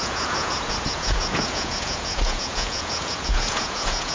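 Insects chirping in a rapid, even, high-pitched pulse, with a few soft low thumps now and then, the loudest about two and a half and three and a half seconds in.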